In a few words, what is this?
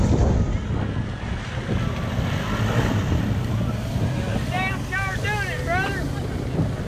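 vehicle engine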